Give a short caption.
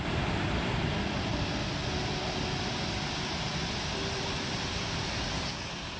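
Hooker Falls, a broad, low waterfall, giving a steady rush of falling water.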